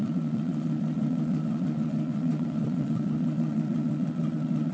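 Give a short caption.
A 1975 Chevrolet grain truck's engine idling steadily while the raised dump box is lowered, with a thin steady whine above the engine note.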